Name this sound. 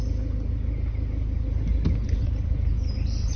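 bird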